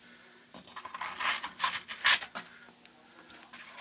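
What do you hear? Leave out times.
Short scraping strokes of a hand tool carving back foam scenery, coming in a few quick clusters with pauses between.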